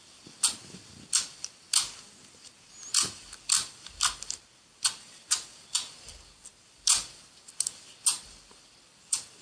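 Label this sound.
slime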